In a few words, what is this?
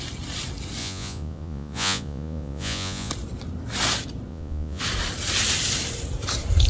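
puppy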